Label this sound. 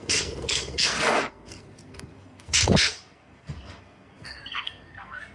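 budgerigar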